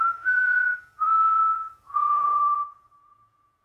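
A person whistling a slow falling phrase of four long held notes, each a little lower than the last, with breath audible around them; the last note fades away about three and a half seconds in.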